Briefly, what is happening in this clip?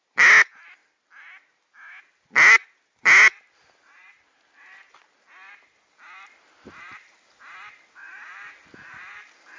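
Duck quacking close by.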